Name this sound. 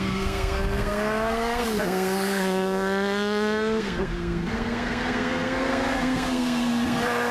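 motorcycle exhaust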